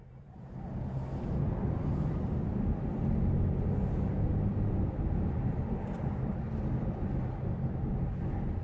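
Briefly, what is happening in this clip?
Car driving along a city street.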